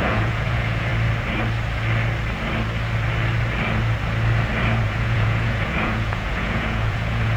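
Youngstown Kitchens top-loading automatic dishwasher starting its wash: a motor hum that surges about once a second, with water rushing and splashing against the inside of the lid.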